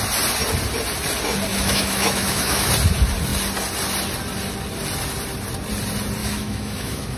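Gusting wind buffeting the microphone while a tethered plastic bag billows and flaps in it, with two sharper buffets about three seconds in.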